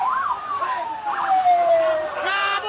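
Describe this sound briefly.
Police escort sirens, loud: one on a rapid yelp and another on a slower rising-and-falling wail.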